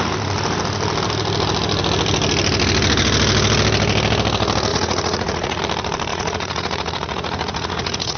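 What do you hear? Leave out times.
Drag-racing engines at full throttle on a race pass, a continuous loud roar with rising engine pitch.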